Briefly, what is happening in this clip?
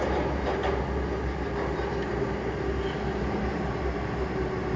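Metro-Cammell-built MTR M-Train electric multiple unit running through a tunnel, heard from inside the carriage: a steady rumble of wheels on rail with a constant hum underneath.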